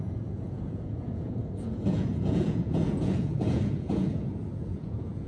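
Wheels of loaded continuous-welded-rail flatcars rolling past with a steady rumble, clattering in clusters as each set of wheels crosses a railroad diamond.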